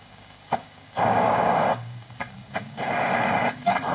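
Grundig 3160 tube radio being tuned across the dial: low hiss with a couple of sharp crackles, then loud bursts of static and broadcast fragments that come and go as the tuning passes stations.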